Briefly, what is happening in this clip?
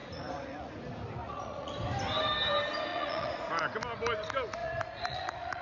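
Indoor volleyball play in a gym: the ball being struck, sneakers squeaking on the hardwood floor and players' and spectators' voices echoing in the hall.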